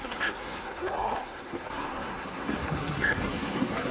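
Young people's voices calling out in short bursts. From about two-thirds of the way in, a steady low droning tone with several pitches joins them.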